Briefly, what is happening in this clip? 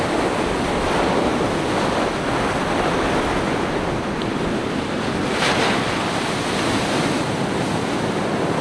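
Surf on a sandy beach: small waves breaking and washing up the sand, rising and falling in slow swells.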